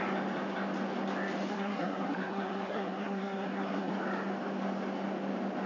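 Hand squeezing and mixing a thick spiced flour batter in a stainless steel bowl, with soft wet squelching, over a steady low electrical or fan hum.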